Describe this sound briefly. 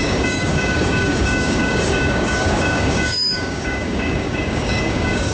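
Autorack freight cars rolling steadily past, their wheels rumbling and clattering on the rails, with steady high-pitched ringing tones running over the top.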